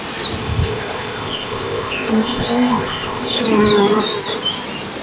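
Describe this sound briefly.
Honeybees buzzing faintly around an opened hive as a bee-covered frame is lifted out.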